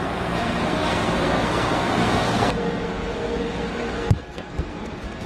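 Steady hum of a large roofed ballpark, which changes character about three seconds in. Then comes one sharp, loud smack of a baseball during practice, with a fainter knock about half a second later.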